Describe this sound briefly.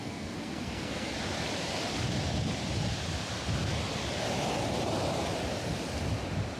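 Surf breaking and washing up a pebble beach, swelling and easing with each wave, with wind buffeting the microphone.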